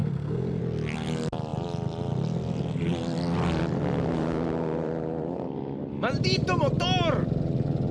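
Grass kart's Honda CBR125 four-stroke single-cylinder engine running, its pitch rising and falling as it is driven, while the kart loses places with a mechanical problem. A voice shouts briefly near the end.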